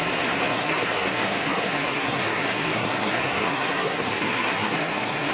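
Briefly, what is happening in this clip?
Steady, dense drone of spinning-mill machinery: long rows of spinning frames running at full speed, with a few faint, steady high whines over the noise.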